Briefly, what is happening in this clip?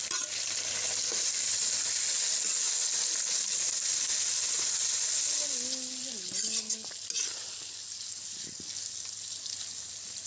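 Fresh roselle leaves being stirred into pork frying in a lot of oil in an iron wok.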